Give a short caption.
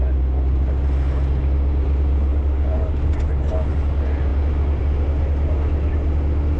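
MAN 4x4 truck's diesel engine running steadily as the truck drives at town speed, a loud, constant low drone.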